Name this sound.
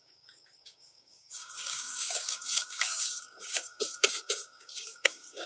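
water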